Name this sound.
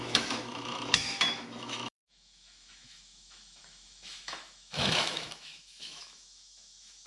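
drill press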